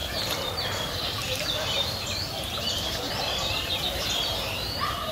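Birds chirping and calling over a steady outdoor background hiss, with many short high chirps throughout and a few lower calls near the end.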